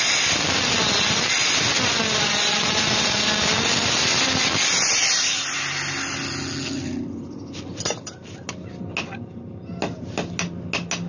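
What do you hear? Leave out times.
An angle grinder cuts through a perforated steel blank from a motorcycle brake disc.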